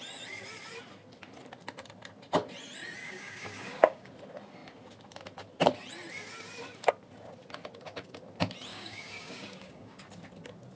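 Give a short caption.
Electric precision screwdriver backing out small screws.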